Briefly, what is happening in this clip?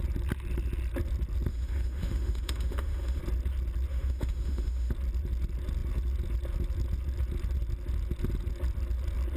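Steady low rumble of a vehicle carrying the camera along a grassy track, with scattered small knocks and rattles.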